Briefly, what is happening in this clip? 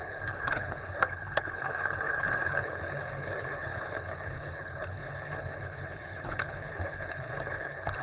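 Bicycle riding noise picked up by a handlebar-mounted camera.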